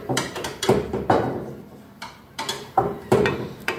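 Stamped sheet-metal support foot of an oil-filled radiator knocking and clinking against the radiator's metal fins as it is worked into place by hand: a series of sharp metal knocks, some ringing briefly.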